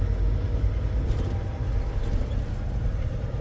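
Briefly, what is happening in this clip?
Semi-truck cab on the move: the diesel engine running steadily under a constant low road rumble.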